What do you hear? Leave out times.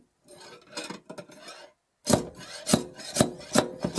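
The slide hammer of a paintless dent repair kit, attached to a tab glued on a car body panel.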